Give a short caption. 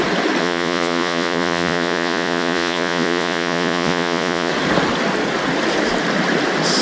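Steady rush of shallow river water flowing.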